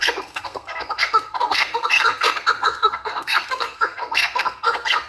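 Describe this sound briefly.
Chukar partridge calling.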